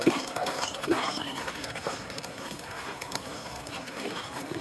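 Hoofbeats of a horse working in the arena: irregular knocks and thuds, the loudest about a quarter second and about a second in.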